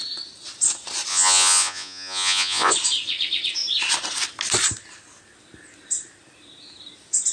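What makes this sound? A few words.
paper pages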